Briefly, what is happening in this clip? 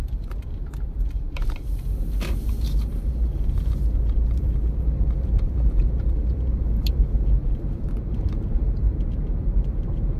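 Steady low rumble of a car driving along a street, heard from inside the car: engine and tyre road noise.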